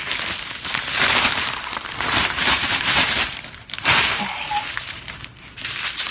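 Crinkling of clear plastic bags: a large bag full of small plastic packets of diamond painting drills being handled and moved. It comes in three stretches, with short lulls about three and a half and five and a half seconds in.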